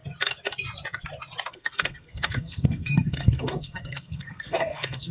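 Irregular clicks and light knocks of hands working a plastic radiator fan blade loose at its hub. A low rumble runs underneath from about two seconds in.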